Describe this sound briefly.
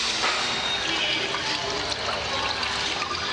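Water splashing and trickling steadily over a small decorative tabletop fountain with a water-turned crystal ball, with a faint steady hum underneath.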